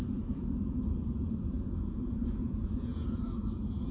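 An intercity bus's engine and road noise heard inside the passenger cabin while driving: a steady low rumble.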